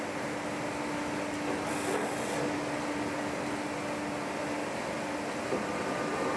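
UNION BFKP 130 CNC horizontal boring mill running under power with its spindle turning: a steady mechanical hum with a constant tone, and a light knock about two seconds in. Near the end a rising whine begins as the drive speeds up.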